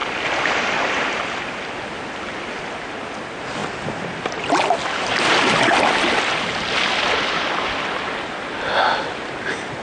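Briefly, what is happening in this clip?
Humpback whale breathing at the surface: a few faint, breathy whooshes.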